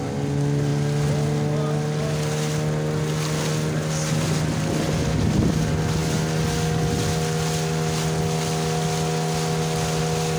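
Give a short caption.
Outboard motor pushing a wooden dugout boat along at speed.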